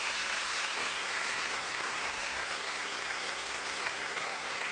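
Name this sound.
audience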